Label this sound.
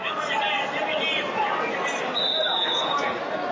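whistle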